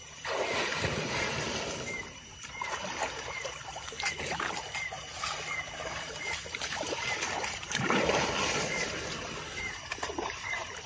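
Water splashing and sloshing as an elephant rolls and bathes in a pool, with two bigger surges of splashing, about half a second in and again about seven and a half seconds in.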